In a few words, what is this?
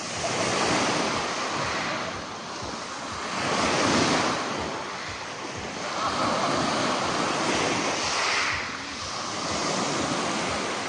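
sea waves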